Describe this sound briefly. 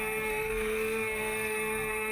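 Traxxas Spartan RC boat's brushless electric motor whining, heard from a camera riding on the hull.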